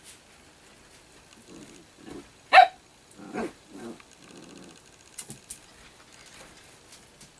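Italian greyhounds play-fighting: low growls, a sharp bark about three seconds in that is the loudest sound, a second bark just after, more growling, then a few quick clicks.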